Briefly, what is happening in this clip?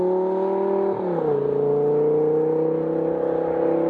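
Lamborghini Gallardo LP560-4's V10 through a Fabspeed Supersport X-pipe exhaust, pulling away on the road.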